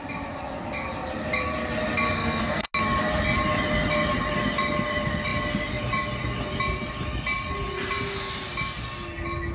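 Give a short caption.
NJ Transit electric push-pull commuter train pulling into the station.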